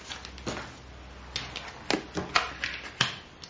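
Fortune-telling cards being handled and laid down on a table: a series of light, irregular taps and slaps of card on card and table, about eight in all.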